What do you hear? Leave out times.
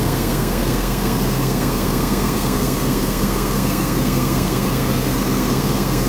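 Rice mill running steadily while it hulls the rice: a loud, continuous machine drone with a dense rush of noise over it.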